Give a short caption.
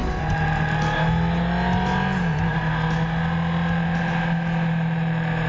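Honda CBR1000RR Fireblade's inline-four engine at speed on track, heard from the bike.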